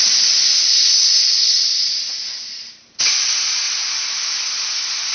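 Harbor Freight Black Widow HVLP spray gun blowing compressed air with no paint, as it is tested for how much air it draws: a long hiss that fades away, a second hiss of about two seconds, then a short blast.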